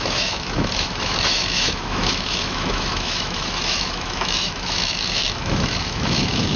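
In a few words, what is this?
boat engine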